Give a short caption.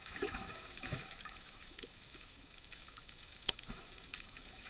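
Underwater ambience heard through a submerged camera: a steady high hiss with many faint scattered clicks and crackles.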